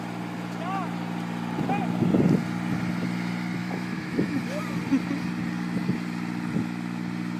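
A vehicle engine hauling a portable building runs steadily at an even, low pitch, with a louder rumble about two and a half seconds in and a few short squeaky chirps.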